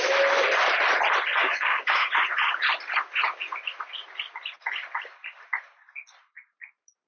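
Audience applauding, starting suddenly in a dense patter of claps that thins out over a few seconds into scattered single claps before it stops.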